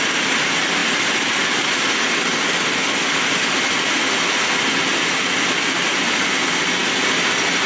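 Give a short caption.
FPC laser cutting machine running: a steady, loud rush of air from its fans and fume extraction, with no rhythm or tone.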